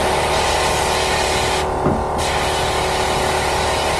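Sandblast cabinet nozzle blasting a mix of steel shot and split shot against a cast-aluminum gas cap: a steady hiss of air and shot, cut off briefly about one and a half seconds in before it resumes.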